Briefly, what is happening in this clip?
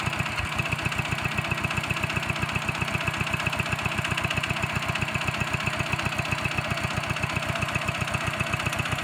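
Kubota walking tractor's single-cylinder diesel engine chugging steadily.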